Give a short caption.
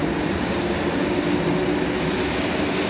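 JR West 500 series Shinkansen train pulling out along the platform: a steady running noise swells as the cars move past, with a faint whine rising in pitch as it gathers speed.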